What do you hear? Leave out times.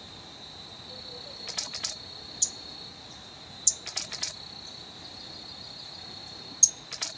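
Insects calling: a steady high-pitched drone.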